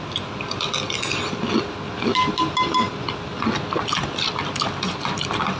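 Close-up chewing of batagor and siomay, the fried and steamed fish dumplings, with many small clicks of a plastic spoon against the plastic takeaway box. Three of the clicks ring briefly about two and a half seconds in.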